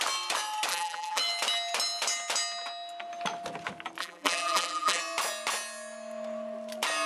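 Rapid gunshots in quick succession, each answered by the clang and ring of steel targets. A pause of about a second comes midway, then the shooting and ringing resume.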